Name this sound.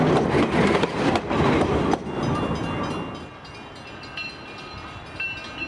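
steam whistle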